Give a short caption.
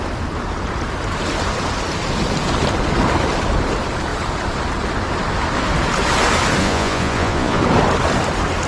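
Sea waves and wind, with wind buffeting the microphone.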